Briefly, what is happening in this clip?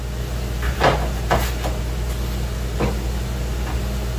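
Kitchen knife cutting baby gold potatoes into halves and quarters on a cutting board: about six short knocks at uneven intervals as the blade goes through and strikes the board, over a steady low hum.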